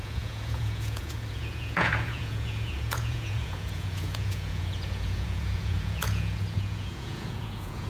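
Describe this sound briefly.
Golf iron striking golf balls off short-mown grass: a series of sharp clicks of clubface on ball.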